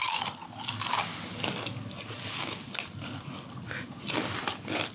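A person biting and crunching a Lay's potato chip, a string of crisp crunches and chewing with one sharp crack about three seconds in.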